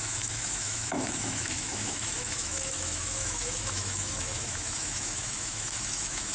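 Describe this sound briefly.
Chopped okra sizzling steadily as it fries in a metal pan.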